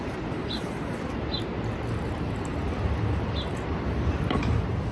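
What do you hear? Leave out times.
Metal spoon and glass clinking against a stainless-steel mixing bowl while flour and water are stirred into dough.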